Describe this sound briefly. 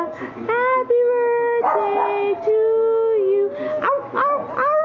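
Small white long-haired dog howling with its nose raised, in long drawn-out notes that slide up and down and end in one long falling note.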